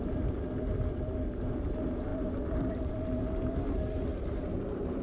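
Bafang BBSHD mid-drive e-bike motor whining steadily under power, several steady tones, over wind rush on the microphone and tyres rolling on a dirt trail.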